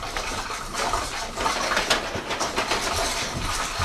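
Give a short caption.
Experimental live percussion.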